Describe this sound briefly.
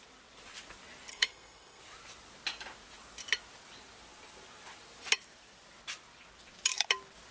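Scattered light clinks and knocks of dishes and utensils being handled, about half a dozen spread out, one with a short ring.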